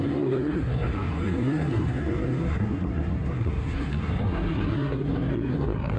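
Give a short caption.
Motocross bikes racing, their engines revving up and down again and again as they accelerate, shift and ease off through the track.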